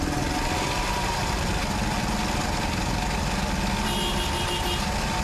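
Simaru SM-20U73 industrial zigzag sewing machine running steadily at speed, stitching a decorative zigzag pattern into fabric with a fast, even mechanical clatter.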